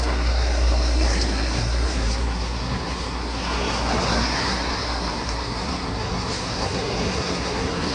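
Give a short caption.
Road traffic noise.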